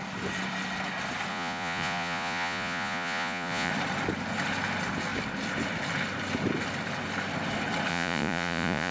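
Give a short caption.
Kubota DC70 Plus rice combine harvester running steadily while cutting and threshing.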